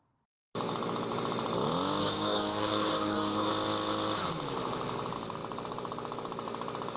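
Echo PB-250LN handheld leaf blower's two-stroke engine running on a newly fitted carburetor. It comes in abruptly already running, revs up about a second later, holds high for a couple of seconds, then drops back to a steady idle.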